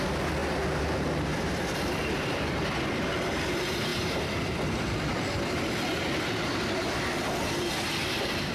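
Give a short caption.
Passenger coaches of the Taksaka train rolling past at close range while being shunted: a steady rumble with wheels clattering over the rail joints.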